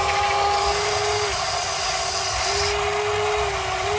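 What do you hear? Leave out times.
Huina 580 RC excavator's electric motors and gear drives whining as the boom, arm and bucket work.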